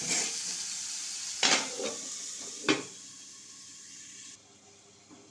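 Pointed gourd slices sizzling in an aluminium kadai, with three metal clanks on the pan, the last as the lid goes on. After that the sizzle carries on as a quieter hiss under the lid.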